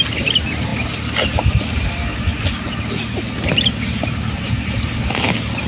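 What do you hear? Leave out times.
Young water buffalo grazing on dry grass at close range: quiet tearing and chewing of grass and breathing at its muzzle.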